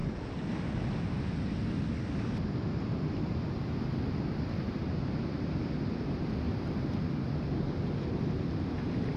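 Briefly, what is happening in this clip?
Whitewater rapids rushing around a kayak, with water splashing over the bow and paddle close to the microphone. The noise is steady and dense, with a few sharper splashes.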